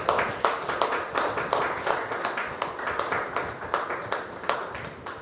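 A small group of people clapping, individual claps coming thick and fast, then dying away near the end.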